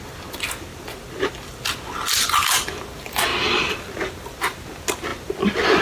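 Pringles potato crisps being crunched and chewed with a full mouth: irregular crisp crunches, loudest in a quick cluster about two and a half seconds in.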